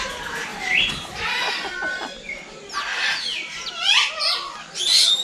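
Parrots calling: a scatter of short squawks and whistles, some sweeping up or down in pitch, coming several times with short gaps between.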